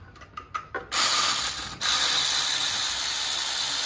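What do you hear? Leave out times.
A hand socket ratchet being worked.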